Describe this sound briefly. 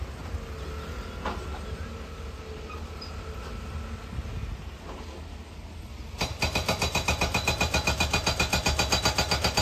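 Low, steady rumble of a vehicle's engine.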